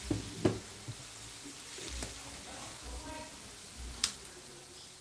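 Onion flowers and pork with oyster sauce sizzling steadily in a wok. A few sharp clicks and knocks sound over it, the loudest just under a second in and another about four seconds in.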